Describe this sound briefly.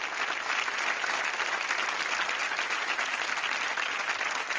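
Studio audience applauding: many hands clapping in a dense, steady applause.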